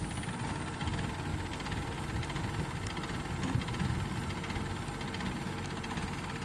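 Kubota DC93 combine harvester's diesel engine running steadily, with a low rumble.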